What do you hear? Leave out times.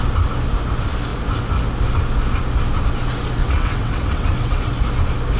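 Pencil writing on lined paper: a continuous run of faint scratching strokes as words are written, over a steady low hum.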